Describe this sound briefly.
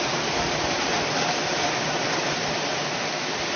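Heavy rain pouring down, a steady hiss, heard from an open-sided vehicle on a wet road.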